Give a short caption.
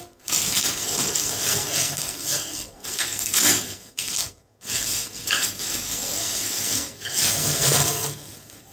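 Plastic packing wrap being slit, torn and peeled off a fan's stand pole.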